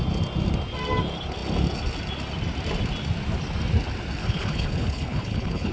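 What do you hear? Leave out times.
Road noise from riding a scooter along a highway with the phone microphone in the open air: an irregular low wind rumble over the microphone.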